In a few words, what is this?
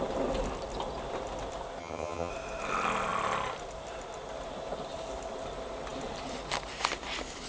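snoring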